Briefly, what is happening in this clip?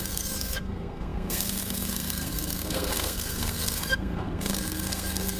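Stick (shielded metal arc) welding on steel rebar.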